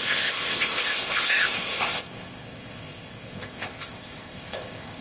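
Hot oil in a steel pot sizzling loudly as ground masala goes in, with a few spoon scrapes and clinks. The sizzle cuts off suddenly about two seconds in, leaving only faint utensil clicks.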